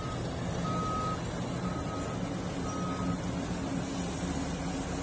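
Diesel engines of a large mining excavator and haul truck running steadily, with a reversing alarm beeping about once a second, four times, then stopping a little past halfway.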